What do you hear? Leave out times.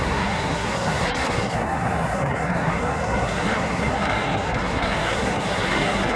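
Caterpillar D6T crawler dozer's diesel engine running steadily under load as it pushes heavy clay.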